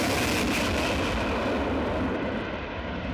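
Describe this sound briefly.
Eurofighter Typhoon fighter jet passing close by.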